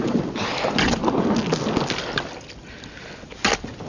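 Thin river ice cracking and crunching as an inflatable PVC boat is pushed through it and an ice chisel breaks the edge ahead: a dense run of sharp crackles for the first two seconds or so, quieter for a moment, then one loud crack near the end.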